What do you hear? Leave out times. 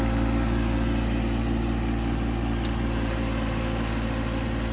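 John Deere garden tractor running steadily while its front-mounted rotary broom sweeps thatch out of the lawn.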